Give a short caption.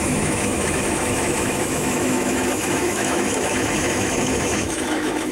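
Milling machine spindle running steadily at about 400 RPM while a 10 mm chucking reamer is fed gently through a drilled hole, with a faint high whine that slowly falls in pitch.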